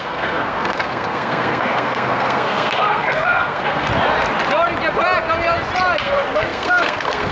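Roller hockey play: a sharp stick clack at the faceoff, then inline skate wheels rolling on the court under players' shouts and calls from about two and a half seconds in.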